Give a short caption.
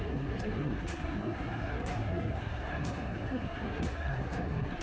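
Steady wind and road rumble from riding a bicycle on asphalt, picked up by a handlebar-mounted camera.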